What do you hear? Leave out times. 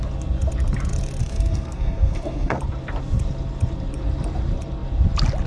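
A hooked bream splashing at the water's surface beside the boat as it is drawn over and scooped into a landing net.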